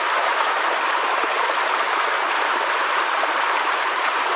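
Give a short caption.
Small stream splashing down over rocks in a short cascade: a steady, even rush of running water.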